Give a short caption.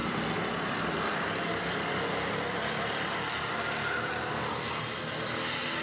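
Several stock car engines running hard around a paved oval.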